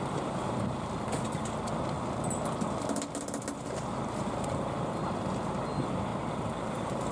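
Fishing boat's engine running steadily, a continuous rumble. A short cluster of sharp clicks and knocks comes about two and a half to three and a half seconds in.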